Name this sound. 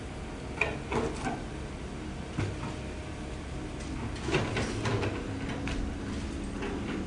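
excavator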